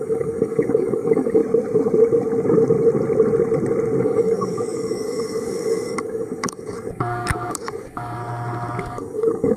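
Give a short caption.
Underwater sound picked up through a dive camera's housing: a steady low rush.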